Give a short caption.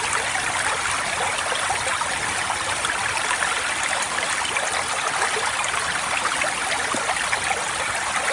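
The Tanew river rushing over low rocky cascades: a steady, even water noise.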